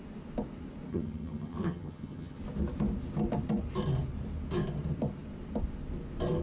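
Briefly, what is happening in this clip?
Plastic clicking and rustling as a zip tie is worked around a wiring harness and through a push-in cable tie anchor, with small knocks of handling in the engine bay. The clicks come in bunches.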